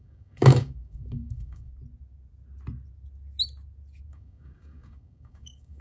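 Small handling sounds at a fly-tying vise: one sharp knock under half a second in, a few faint taps, and a brief high chirp of a click near the middle, over a faint low hum.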